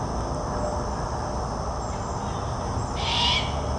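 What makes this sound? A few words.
owl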